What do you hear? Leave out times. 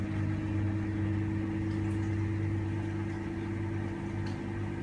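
LG TurboWash front-loading washing machine in its final spin at up to 1400 rpm.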